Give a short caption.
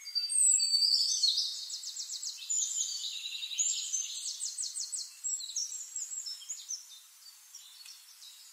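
A songbird singing in several phrases of rapid high trills and whistled glides, with short pauses between phrases.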